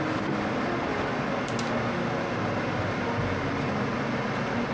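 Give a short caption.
Steady hum and hiss of an electric oven running with its door open.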